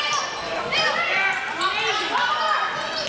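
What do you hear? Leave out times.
A basketball dribbled and bouncing on a hardwood gym floor during play, with voices of players and spectators echoing through a large gym.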